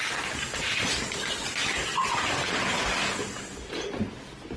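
Crinkly bakery paper rustling as a tray of cakes is handled, with a couple of light knocks; the rustling dies down towards the end.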